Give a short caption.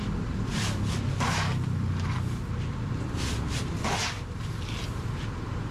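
An engine running with a steady low rumble, with several short hissy bursts of noise over it.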